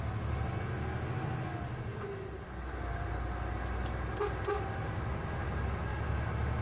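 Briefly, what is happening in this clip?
DAF XF 105 truck's PACCAR MX diesel engine pulling, heard from inside the cab, with a high whine that rises and falls with the revs through several gear changes.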